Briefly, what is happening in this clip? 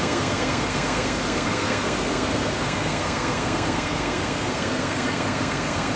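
Spinning mill machinery running: the steady, even noise of rows of spinning frames and carding machines on the mill floor, with a faint low hum.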